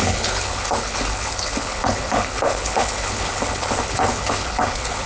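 Potato frying in ghee in a pan, a steady low sizzle, while a wooden spoon stirs it, with scattered sharp knocks of the spoon against the pan.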